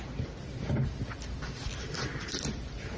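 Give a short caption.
Foam adhesive dimensionals being peeled off their sheet and pressed onto a paper die-cut.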